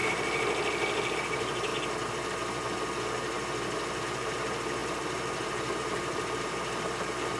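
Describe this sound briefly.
Metal lathe running steadily while a cutting tool turns a taper on a metal shaft, fed by hand with the compound slide. A faint high whine from the cut comes and goes several times.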